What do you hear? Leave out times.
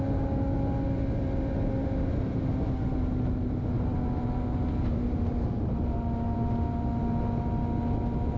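Suzuki GSX-R 750 inline-four running at a steady highway cruise under heavy wind and road noise, its engine tone holding level.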